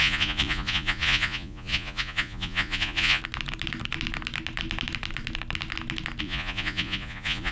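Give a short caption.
Typing on a Zoom65 custom mechanical keyboard with lubed Durock POM linear switches and GMK Redacted doubleshot ABS keycaps, fully foamed (case, PCB, plate and PE foam) to damp the sound.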